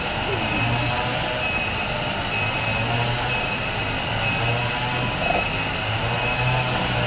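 Cicada chorus: a steady, shrill buzz on several high pitches, pulsing about once a second.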